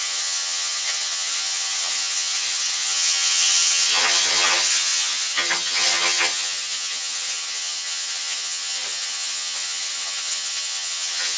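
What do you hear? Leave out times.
Thinly sliced pork sizzling in oil in a nonstick frying pan, with short scrapes and knocks of wooden chopsticks stirring it now and then.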